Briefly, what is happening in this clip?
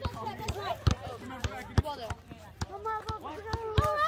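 Players' voices calling out during an outdoor volleyball game, with frequent sharp knocks and smacks, including the ball being struck.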